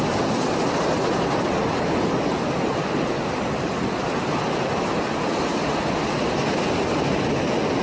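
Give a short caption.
Rough sea surf breaking on a rocky shore.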